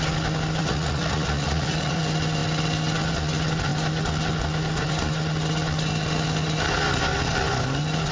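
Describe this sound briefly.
Snowmobile engines idling together in a steady drone.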